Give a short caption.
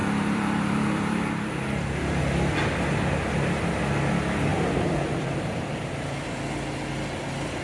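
Engine running steadily with an even hum.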